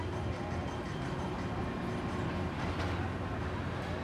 neoscenes: state fair circle ride
Pueblo, CO, USA, 29 August 2011